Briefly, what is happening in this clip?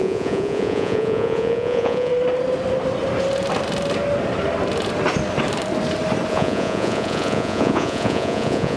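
Electric train accelerating.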